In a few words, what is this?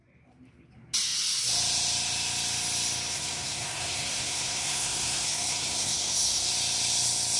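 airbrush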